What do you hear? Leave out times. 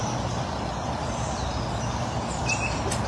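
Outdoor ambience: a steady low background rumble with faint, scattered chirps of small birds.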